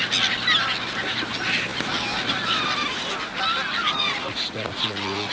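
Canada geese honking amid a flock of gulls calling, a dense chorus of many overlapping bird calls. A goose gives a deeper honk near the end.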